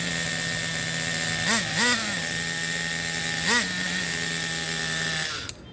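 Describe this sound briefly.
Small two-stroke nitro glow engine of a 1/10-scale RC monster truck idling through its warm-up.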